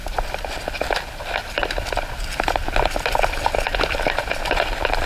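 Irregular clicks and knocks, several a second, over a low rumble.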